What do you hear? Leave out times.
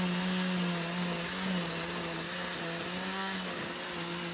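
Makita cordless string trimmer running at a steady high speed, its line cutting long grass along a path edge.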